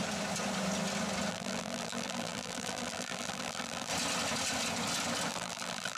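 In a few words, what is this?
skid steer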